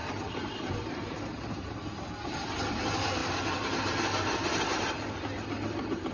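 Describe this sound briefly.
Electric ice-shaving machine running, its spinning blade grinding a block of ice into shaved ice: a steady motor hum under a coarse scraping hiss that swells and eases now and then.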